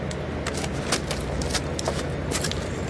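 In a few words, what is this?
motor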